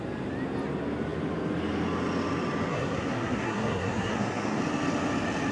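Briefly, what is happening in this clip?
A Ford Super Duty pickup's engine is at full throttle under load as it drags a truck-pulling sled; the sound cuts off abruptly.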